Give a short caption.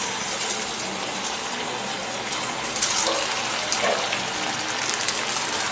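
Rava and potato fingers deep-frying in hot oil: a steady sizzle of bubbling oil.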